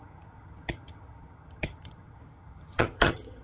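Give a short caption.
Small plastic model-kit parts being worked by hand: four sharp clicks like cutters snipping plastic, the last two close together, with faint scraping and handling between them.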